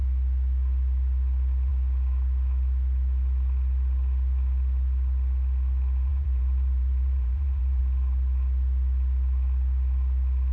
Sound effects > Other mechanisms, engines, machines
Desktop fan (side miced 10cm away) 64hz
Subject : A traditional "big" desktop tabletop fan. 3 bladed 25CMish blade to blade. Date YMD : 2025 July 23 Early morning. Location : France indoors. Sennheiser MKE600 with stock windcover P48, no filter. Weather : Processing : Trimmed and normalised in Audacity.
3-blade, air, buzz, Fan, FR-AV2, hum, humm, Hypercardioid, MKE-600, MKE600, near, noise, Sennheiser, Shotgun-mic, Shotgun-microphone, side-mic, Single-mic-mono, Tascam